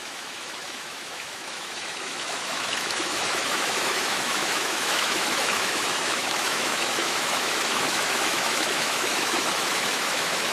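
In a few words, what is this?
stream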